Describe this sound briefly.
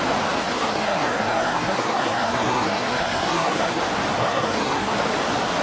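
Loud, steady rush of turbulent seawater surging and churning in a flooded harbour.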